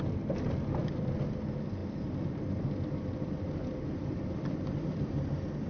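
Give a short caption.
Car driving on a rough dirt road, heard from inside the cabin: a steady low engine and road hum.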